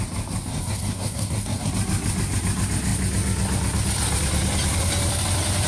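Bolinder Munktell Victor 230 tractor's diesel engine idling with a steady, even beat, growing louder.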